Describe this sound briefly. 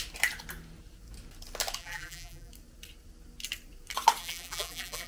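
Kitchen prep sounds: a knife cutting fresh strawberries.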